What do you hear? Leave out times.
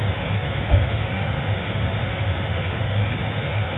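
Steady low rumble and hum of the night-time camera audio.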